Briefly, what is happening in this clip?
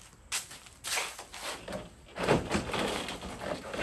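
Siding being stripped off a porch wall by hand: irregular knocks and thuds with longer stretches of scraping and rasping as boards are pried loose and handled.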